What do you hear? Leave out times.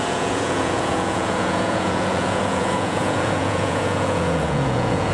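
Kubota crawler combine harvesters' diesel engines and drives running loud at close range, a dense steady mechanical noise.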